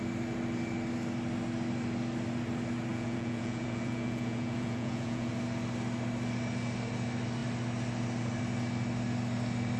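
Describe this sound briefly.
Electric hydraulic pump motor of a two-post vehicle lift running with a steady hum as it raises a heavy pickup truck.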